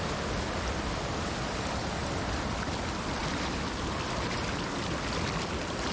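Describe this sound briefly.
Mountain stream running high, its whitewater rushing and splashing steadily over rocks and a concrete ledge, heard close up.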